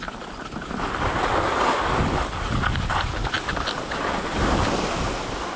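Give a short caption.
Skis scraping and hissing over packed groomed snow through a series of turns.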